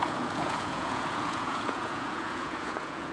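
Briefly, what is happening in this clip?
A car driving along the street.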